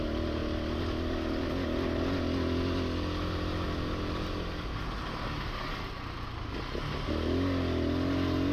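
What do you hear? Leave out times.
Victory MRX Arizona 200 motorcycle's single-cylinder engine running under load over a rough dirt track. Its pitch rises and falls with the throttle, and it dips and picks up again several times.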